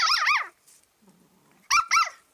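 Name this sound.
dog and cat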